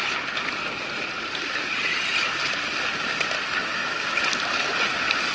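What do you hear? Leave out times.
Choppy water lapping and sloshing against an inflatable kayak's hull in a steady wash.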